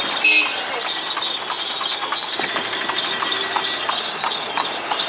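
A horse drawing a tanga cart, its hooves clip-clopping as a run of short, irregular clicks over street noise.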